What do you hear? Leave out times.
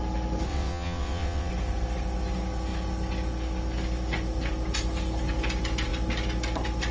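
A steady mechanical hum made of a low drone and several fixed tones, from an appliance or small motor running.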